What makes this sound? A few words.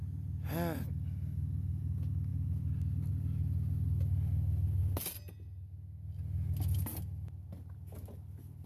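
vehicle engine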